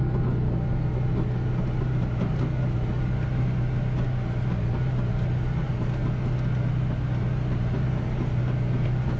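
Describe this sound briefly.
McCormick MC 130 tractor's diesel engine running steadily under load while pulling a disc harrow, heard from inside the cab.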